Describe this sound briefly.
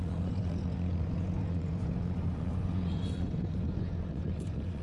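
River cargo boat's diesel engine running with a steady low drone as the steel boat passes close by.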